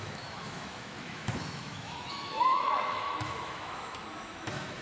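A volleyball rally in an echoing sports hall: several sharp hits of hands and arms on the ball, with a loud shout about halfway through.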